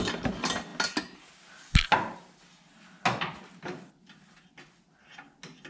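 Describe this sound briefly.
A lantern-style light fixture being lifted out of a cardboard box and fitted onto a wall mount: a run of short knocks, clinks and rustles.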